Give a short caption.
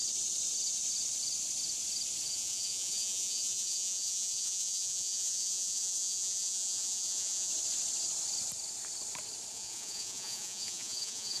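Chorus of insects chirping.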